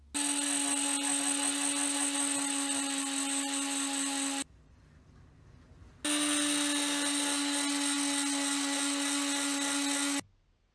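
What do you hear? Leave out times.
Dexter cordless multi-tool with a delta sanding pad running against a steel hammer head, a steady high buzz with a fixed pitch.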